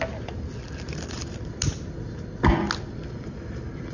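Magnesium powder reacting with concentrated sulfuric acid in a glass graduated cylinder as it gives off hydrogen: faint fizzing with a few sharp crackles and one louder pop with a short ring about two and a half seconds in.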